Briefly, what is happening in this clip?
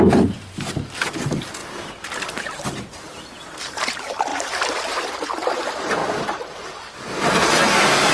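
Kayak paddling.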